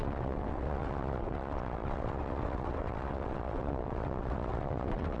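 Strong sea wind buffeting the microphone in a steady low rumble, over the rush of rough waves on a rocky shore.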